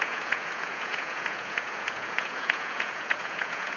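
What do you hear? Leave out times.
Audience applauding steadily.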